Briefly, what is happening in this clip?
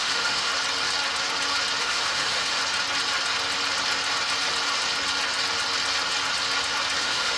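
enMotion automatic paper towel dispenser's motor running continuously: a steady whir holding several even tones over a hiss, with no change in speed or level.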